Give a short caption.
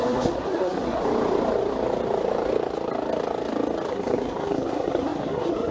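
Electric rack-railway railcar (class 405.95) running past on its cogwheel track and pulling away: a steady whirring drone of its drive and cog gearing on the rack, with the wheels running on the rails.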